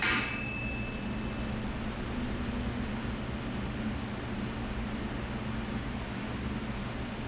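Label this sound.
metal clank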